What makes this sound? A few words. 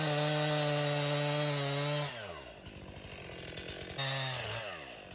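chainsaw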